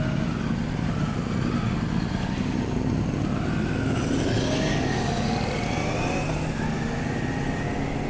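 Triumph motorcycle engines pulling away together, their pitch rising and falling through the gears.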